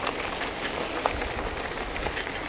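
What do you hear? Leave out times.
Riding noise from a bike-mounted action camera on a rough road: a steady hiss full of scattered clicks and ticks, with a few low thumps of wind buffeting or jolts.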